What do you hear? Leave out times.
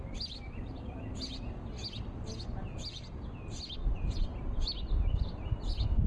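House sparrow chirping.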